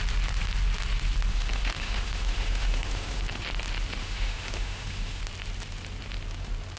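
Irregular crackling and popping over a low steady hum, the whole fading out gradually toward the end.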